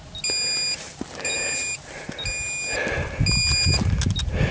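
A high-power rocket's flight altimeter beeping out its recorded peak altitude digit by digit: four identical high-pitched beeps, each about half a second long, one a second. Crunching steps on stony ground come in over the second half.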